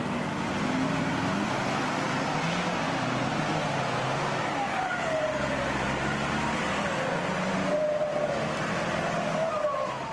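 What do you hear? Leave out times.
Nissan Patrol Y61 4x4's engine revving hard under load as it climbs a muddy slope, its pitch rising and falling.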